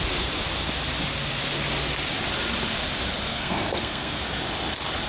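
Open-air ambience: a steady faint hiss with some low rumble, and one sharp click about four and a half seconds in.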